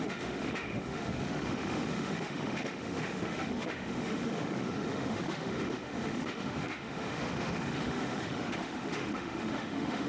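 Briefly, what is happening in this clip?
A train running along the line, heard from on board: a steady rumble with frequent clicks of the wheels over rail joints.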